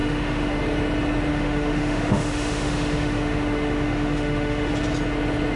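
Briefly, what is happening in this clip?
KATO NK-3600 truck crane's engine and hydraulics running steadily under load during a lift, a constant drone with a steady hum, heard from inside the operator's cab.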